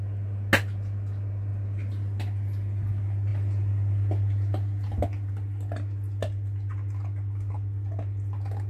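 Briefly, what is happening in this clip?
A steady low hum with sharp, isolated clicks scattered through it, about seven in all.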